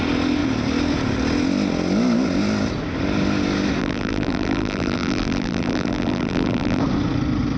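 Honda CRF four-stroke motocross bike engine running under throttle, heard onboard from the rider's helmet camera. The revs rise and fall around two seconds in, with a brief dip in level just after.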